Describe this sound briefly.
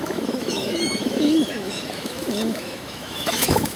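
Rock pigeons cooing close by: a continuous run of low, wavering coos.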